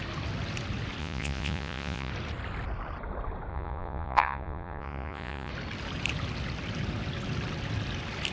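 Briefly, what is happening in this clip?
Shallow creek running over rocks, a steady rushing, with the clicks and clacks of balisong handles swinging and meeting as the knife is flipped.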